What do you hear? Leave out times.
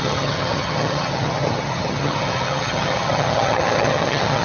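15-inch gauge miniature steam locomotive running along the track, its wheels clicking over rail joints and pointwork.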